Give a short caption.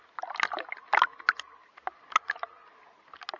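Sea water splashing and sloshing in quick, irregular bursts.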